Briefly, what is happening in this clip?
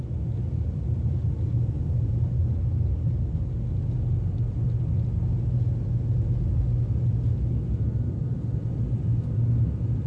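ATR 42-500's twin Pratt & Whitney PW127 turboprops at takeoff power, heard from inside the cabin: a steady low propeller drone over runway rumble, gradually growing louder as the aircraft accelerates down the runway to lift-off.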